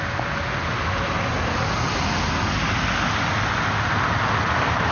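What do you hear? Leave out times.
Cars passing on a snow- and slush-covered road.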